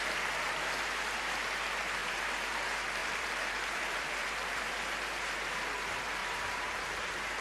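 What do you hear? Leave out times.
Large concert-hall audience applauding, dense and steady throughout.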